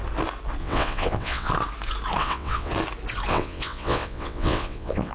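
Close-miked chewing of a mouthful of shaved ice: crisp crunches in a steady rhythm, about two a second.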